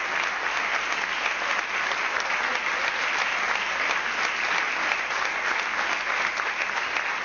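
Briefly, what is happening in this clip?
Audience applauding: dense, steady clapping that keeps up without a break.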